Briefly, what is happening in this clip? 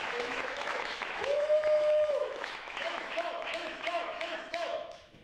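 Theatre audience applauding and cheering.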